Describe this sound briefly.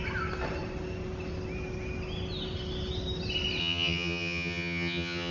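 Several wild birds calling at once.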